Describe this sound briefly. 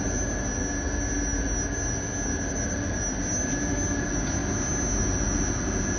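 Elevator drive running as the lift travels between floors, heard from its Monarch NICE 1000 new integrated controller cabinet.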